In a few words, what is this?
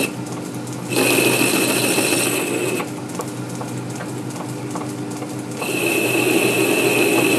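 lathe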